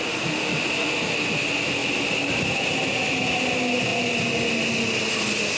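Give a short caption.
Seibu 6000 series electric train with SiC-VVVF inverter running into the station and braking, its cars rushing past close by. The motor-inverter whine falls slowly in pitch as it slows, over a steady high tone.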